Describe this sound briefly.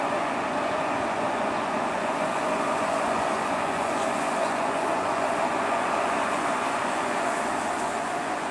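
Harzkamel metre-gauge diesel locomotive (a rebuilt V100) running as it moves along the track.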